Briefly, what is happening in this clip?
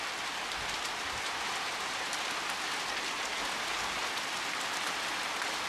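Hail and rain falling steadily on the street and parked cars, a dense even hiss with scattered small ticks.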